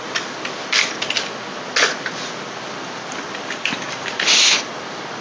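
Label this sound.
computer keyboard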